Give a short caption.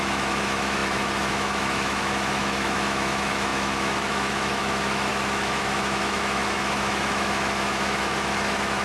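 Steady motor drone of the aircraft filming from overhead: an even, unchanging hum made of several steady tones over a rushing noise.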